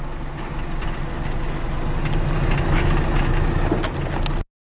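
Cabin noise of a vehicle driving slowly: engine and tyre rumble with a few small knocks and rattles, cutting off abruptly near the end.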